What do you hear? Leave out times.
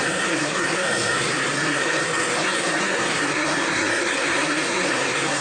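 Belt filter press dewatering soybean curd residue, running with a steady mechanical hum and an even drone.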